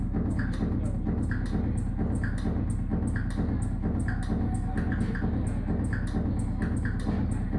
Exhibition OpeningㄝSony PCM D50 + Soundman OKM II
台北市 (Taipei City), 中華民國, 29 June 2013